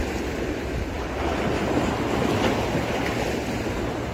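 Small sea waves washing over and draining off breakwater rocks, a steady wash that swells a little in the middle, with wind buffeting the microphone.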